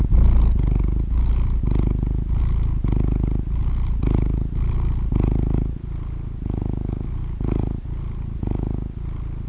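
A domestic cat purring close to the microphone: a low rumble that swells and eases about twice a second with each breath in and out. It drops somewhat in level about six seconds in.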